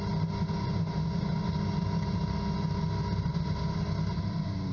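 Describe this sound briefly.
Corvette race car's V8 running at steady high revs under full throttle, heard from inside the cockpit at about 150 mph with wind and road noise.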